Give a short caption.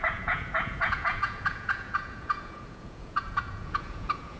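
Turkey calling.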